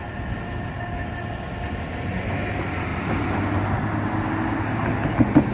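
A car driving across a two-track railroad crossing, its engine and tyres growing louder as it comes close. Near the end its wheels bump over the rails in a quick run of four or five thumps.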